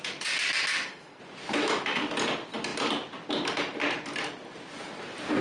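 Hard plastic parts of a DX Gigant Kishiryu-Oh combiner toy clicking and rattling as they are handled and pegged together, in quick clusters of clicks; the loudest burst comes about half a second to a second in.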